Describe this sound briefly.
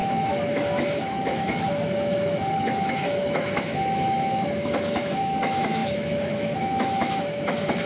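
CC 206 diesel-electric locomotive and its long rake of passenger coaches running past at speed, wheels clicking over the rail joints.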